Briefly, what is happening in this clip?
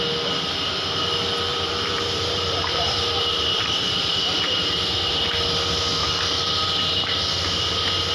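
Steady drone of heavy machinery: a constant hum with several fixed tones over an even rushing noise that does not change.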